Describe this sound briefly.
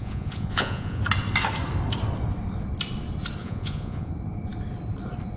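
A spoon clinking and scraping against a metal camping pan while someone eats from it: several short, sharp clinks at irregular intervals over a faint low background hum.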